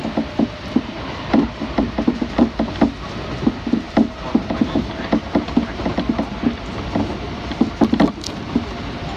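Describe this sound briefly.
Kintetsu electric train running, heard from inside the carriage: a steady running rumble with frequent, irregular knocks and clicks.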